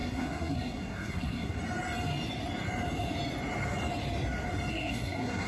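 BNSF double-stack intermodal freight cars rolling past: a steady rumble and rattle of steel wheels on rail, with thin squealing tones at several pitches over it.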